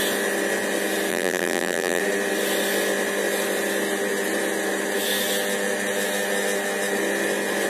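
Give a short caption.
Cecotec Mambo 8590 kitchen robot running at 100 degrees on blade speed 1 while it cooks onion and celery in oil: a steady electric hum.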